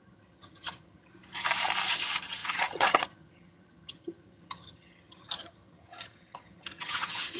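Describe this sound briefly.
Close-up crunching and chewing of microwaved Argo cornstarch chunks, in irregular crackly bursts with sharp snaps.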